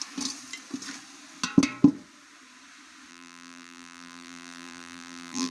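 Chicken pieces sizzling in a metal pot while a steel spoon stirs and scrapes against the pot, with a few sharp scrapes and knocks about one and a half seconds in. The stirring pauses for a few seconds, leaving the steady sizzle, then resumes near the end.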